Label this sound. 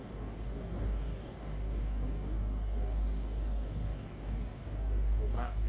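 truck engine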